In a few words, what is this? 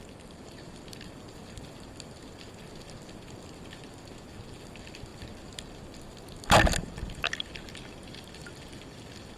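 speargun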